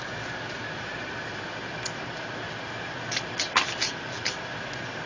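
A few short crinkles and clicks from a foil trading-card pack wrapper being opened and handled, over a steady background hum.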